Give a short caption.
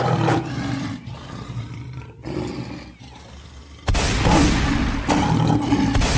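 Lion growling and roaring in two loud bouts.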